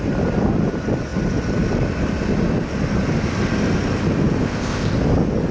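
Wind buffeting the phone's microphone on a moving motorbike: a loud, steady rush and rumble of riding air, with road and traffic noise under it.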